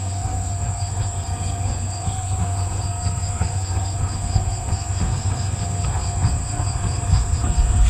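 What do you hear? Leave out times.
C58-class steam locomotive blowing steam from its open cylinder drain cocks, a steady hiss over a low rumble.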